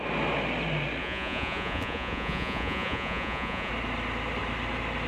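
Diesel engine of a Volvo EC145B crawler excavator running steadily at a constant speed.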